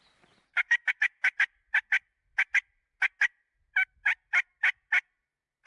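A hunter's diaphragm mouth call imitating a hen turkey: a loud run of about seventeen short, sharp hen calls in quick pairs and groups, starting about a second in and stopping near the end. It is calling to draw a gobbler in.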